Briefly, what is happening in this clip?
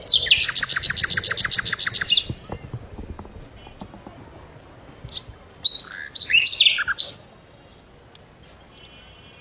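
Small birds chirping and whistling.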